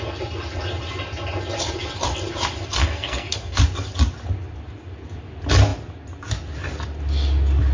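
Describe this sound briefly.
A large kitchen knife chopping a raw whole chicken into pieces on a cutting board: irregular knocks of the blade hitting the board as it cuts through joints and bone.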